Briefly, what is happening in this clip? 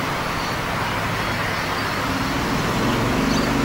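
Steady engine hum over a background rush, with a few faint high chirps.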